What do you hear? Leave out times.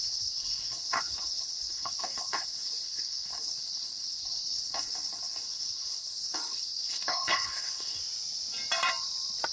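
A steady high-pitched insect chorus.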